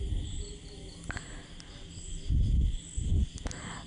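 A spoon stirring wheat flour and curd in a stainless steel bowl: soft scrapes and knocks against the bowl, with a sharp click about a second in and another near the end. A faint, high, evenly pulsing chirp runs behind it.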